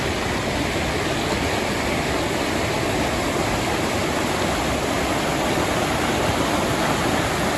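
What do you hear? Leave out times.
Fast-flowing mountain river rushing over rocks and rapids: a steady noise of white water.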